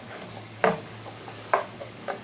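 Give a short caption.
Irregular light clicks and taps, about a dozen, from handling an amplifier board with a finned heatsink while fitting it into a wooden subwoofer cabinet.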